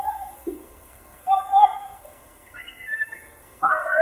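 Young men hooting and yelling in short, high-pitched calls, in three brief bursts with gaps between.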